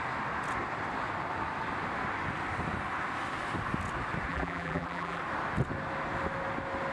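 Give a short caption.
Airbus A380's four Rolls-Royce Trent 900 jet engines at takeoff thrust as the airliner climbs out.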